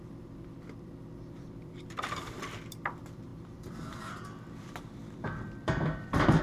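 Stainless steel lid of a soluble-support wash tank being handled and swung open, with a scrape and a click midway and a loud metal clatter near the end as the lid lifts. A steady low hum runs underneath.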